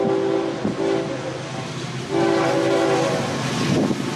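Freight locomotive's air horn blowing two blasts, the second starting about two seconds in. The approaching train's engine and wheel rumble grows louder near the end.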